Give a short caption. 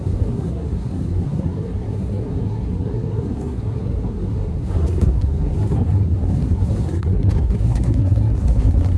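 Jet airliner heard from inside the cabin on final approach and landing: steady engine drone with a high hum that drifts slightly lower.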